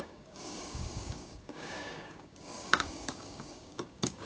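Light metallic clicks of two ring spanners on a rusted nut and bolt of a lawnmower gearbox casing as they are worked by hand, with a few sharp ticks about three and four seconds in over a faint rustle.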